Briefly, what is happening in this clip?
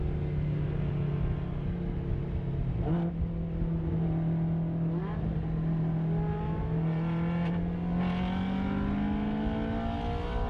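Ferrari F430's V8 engine heard from inside the cabin while driving.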